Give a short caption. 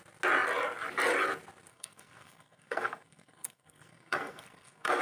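A spoon stirring and scraping thick semolina halwa in a pan.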